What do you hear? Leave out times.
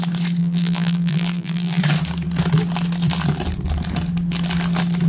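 Foil wrapper of a 2009 Upper Deck Signature Stars baseball card pack crinkling and tearing as it is pulled open by hand.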